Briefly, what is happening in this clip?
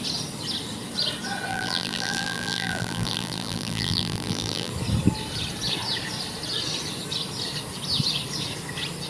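Outdoor ambience of birds chirping in quick, repeated calls, over a faint steady low hum.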